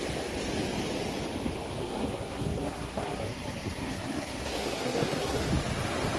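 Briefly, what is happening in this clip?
Mountain river rushing over granite boulders and down rocky chutes as white-water rapids: a steady noise of running water throughout.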